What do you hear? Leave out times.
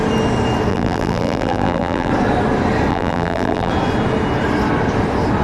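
Steady background noise with a low rumble, even in level, like mechanical or traffic noise picked up by the recording microphone.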